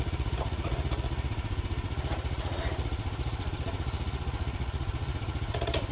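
Portable bandsaw sawmill's engine idling steadily with an even pulse, the blade not cutting. A single sharp knock sounds near the end, about six seconds in.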